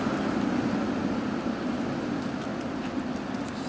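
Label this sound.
street traffic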